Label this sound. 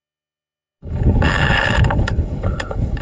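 wind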